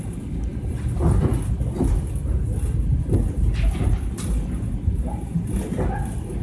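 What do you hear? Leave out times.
Suburban electric train running at speed, heard from inside the carriage: a loud steady low rumble of wheels on rails.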